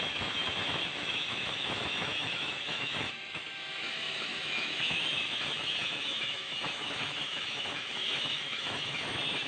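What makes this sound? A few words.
angle grinder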